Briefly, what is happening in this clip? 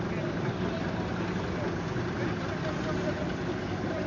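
Steady running of vehicle engines and traffic, with voices of people talking in the background.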